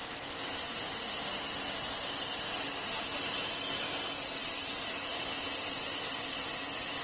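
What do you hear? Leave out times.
Plasma torch of a CNC-6000P pipe-cutting machine hissing steadily as it cuts a steel pipe.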